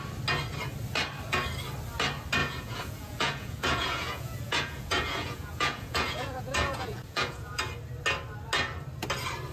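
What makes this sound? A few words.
spatula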